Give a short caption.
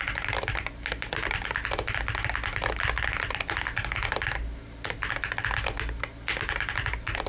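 Fast, continuous typing on a custom mechanical keyboard built with lubed linear Prevail Epsilon switches, a polycarbonate plate and aluminum keycaps, broken by a few short pauses. The keystrokes are deep and pronounced, which the builder puts down to the heavy aluminum keycaps.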